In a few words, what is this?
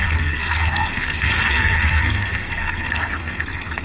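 paddleboard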